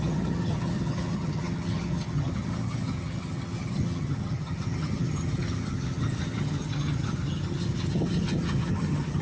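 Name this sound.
motor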